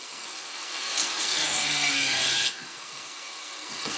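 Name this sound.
angle grinder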